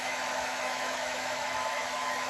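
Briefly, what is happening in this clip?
Handheld hair dryer running steadily: an even rush of air over a constant motor whine.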